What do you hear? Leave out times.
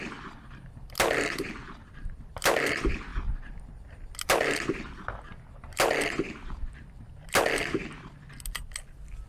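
Smith & Wesson Model 10 .38 Special revolver fired single shots in two strings of six, each a full cylinder.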